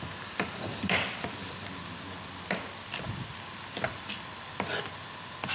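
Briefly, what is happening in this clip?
Sliced onions frying with a steady sizzle in a pan, stirred with a wooden spoon, with irregular taps and knocks of the spoon on the pan and a knife on a cutting board.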